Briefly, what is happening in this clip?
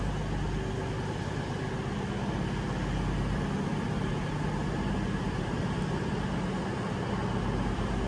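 CrossCountry Class 220 Voyager diesel multiple unit standing at the platform with its underfloor diesel engines idling.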